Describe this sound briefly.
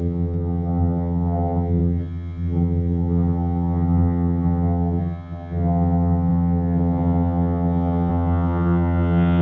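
Opel Corsa OPC's 1.6-litre turbocharged four-cylinder engine, with a handmade exhaust, pulling hard through the gears: the revs climb steadily.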